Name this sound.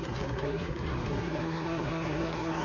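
motorboat engine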